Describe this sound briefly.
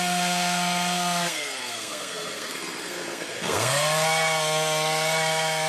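Old Stihl two-stroke chainsaw cutting through logs.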